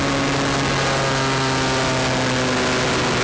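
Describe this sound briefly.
Extra 300 aerobatic plane's engine and propeller, heard on board over steady wind rush, running at high power.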